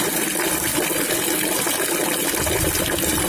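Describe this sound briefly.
Tap water pouring in a steady stream into a half-filled tub of water, splashing and gushing on the surface as the tub refills.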